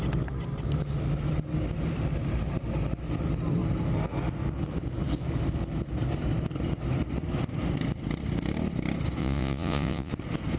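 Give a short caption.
Racing motorcycle and quad bike (ATV) engines running hard and revving, loud and without a break, with the pitch rising and falling.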